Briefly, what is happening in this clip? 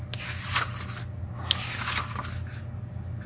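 Pages of an old hardcover book being turned by hand: several soft paper rustles and small crinkles, over a steady low hum.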